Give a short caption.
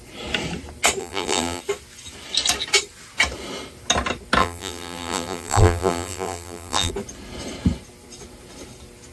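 Irregular small clicks and light knocks of parts and tools being handled on a chainsaw's engine.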